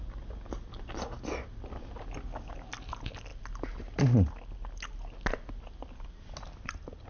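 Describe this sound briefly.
A person chewing a mouthful of soy-sauce-pickled raw salmon, with wet smacking clicks.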